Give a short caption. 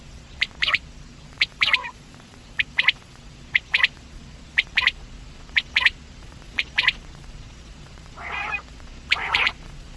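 Quail calling.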